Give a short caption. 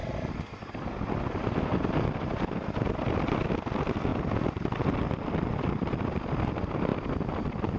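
BMW F650 GS motorcycle riding along a gravel track, its engine running under heavy wind noise on the microphone.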